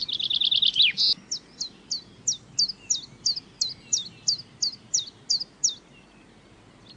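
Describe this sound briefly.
A songbird singing.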